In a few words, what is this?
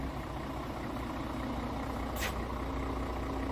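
truck engine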